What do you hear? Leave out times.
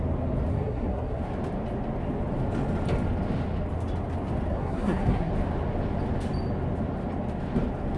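Mercedes-Benz Citaro G articulated bus's 300 hp diesel engine, with its Voith four-speed automatic, running under heavy throttle in a kickdown, heard from the driver's seat as a steady low drone. Occasional clicks and rattles from the cabin.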